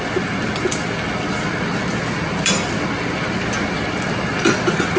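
Potato fries deep-frying in hot oil in a small wok, a steady sizzle. Near the end there are a few light clinks of metal spoons against the pan as the fries are turned.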